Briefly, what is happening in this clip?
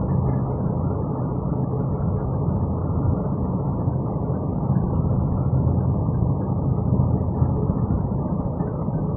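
A steady low mechanical rumble that runs on without pauses.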